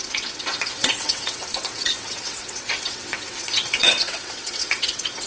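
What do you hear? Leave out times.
Flour-and-egg-coated whiting fillets frying in shallow hot oil in a skillet: a steady sizzle with fine crackling spatters. A few sharp clicks cut through.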